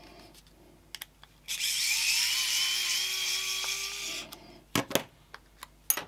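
Cordless electric precision screwdriver running for about two and a half seconds, its motor whirring at a pitch that creeps slightly upward as it backs a screw out of a 3D printer's filament sensor housing. A few sharp clicks of small plastic parts being handled follow near the end.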